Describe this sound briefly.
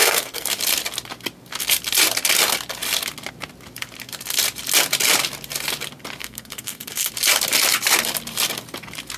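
Trading-card pack wrappers being torn open and crinkled, in irregular bursts with short pauses between them.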